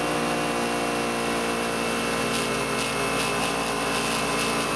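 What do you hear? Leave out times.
2008 Kawasaki Ninja 250R's parallel-twin engine running at a steady cruise.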